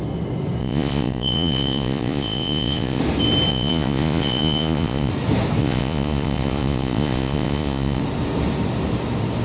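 Door-closing warning on a CSR Zhuzhou "AMY" LRT train: four even, high beeps about a second apart, with a short noise just before them. A steady low rumble of the train runs underneath.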